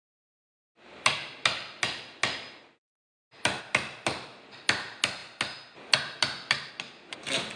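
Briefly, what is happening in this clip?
Hammer striking the steel cap of a Stanley Dynagrip wood chisel, driving the blade into a softwood board.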